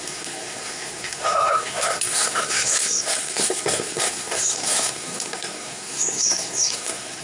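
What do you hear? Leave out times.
Wire whisk stirring thick palm-fruit batter in a steel bowl.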